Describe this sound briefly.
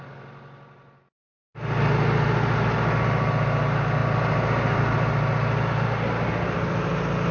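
John Deere farm tractor engine running steadily under way, heard from the operator's seat.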